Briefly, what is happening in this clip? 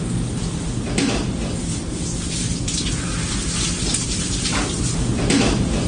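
Steady low hum of a ferry's engines under an even hiss, with a few short soft clicks.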